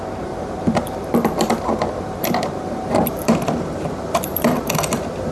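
Scattered light clicks and small clatters of metal and plastic as test leads and terminal hardware are handled at the terminals of a 51.2 V lithium iron phosphate battery.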